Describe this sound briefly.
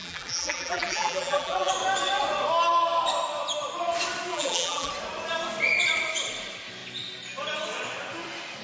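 A basketball bouncing on a hardwood gym floor, with players' shouts and calls echoing around the hall.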